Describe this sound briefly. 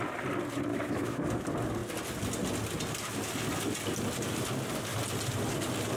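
Hailstorm: hailstones and rain pelting down on hard ground in a steady, dense patter.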